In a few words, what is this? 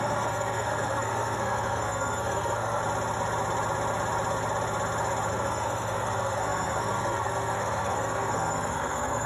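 washing machine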